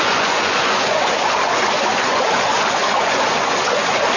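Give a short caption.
Small rocky stream flowing: a steady rush of water.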